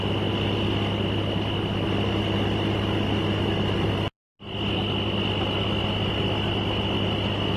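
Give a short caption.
Fishing boat's engine running steadily, a deep even drone.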